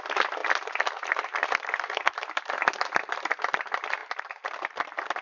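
A small crowd of guests applauding, many hands clapping at once, the clapping thinning out near the end.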